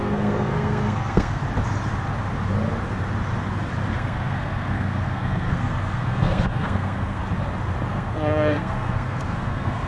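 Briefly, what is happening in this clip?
Steady traffic noise from a nearby freeway, a continuous low rumble and hiss, broken by a few short knocks.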